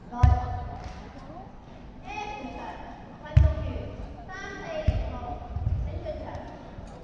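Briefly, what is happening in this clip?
Foot stamps of a Chen-style tai chi performer on a wooden sports-hall floor: about five heavy thuds at uneven intervals.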